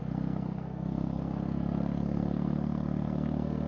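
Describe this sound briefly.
Honda CB150R's single-cylinder engine accelerating under way.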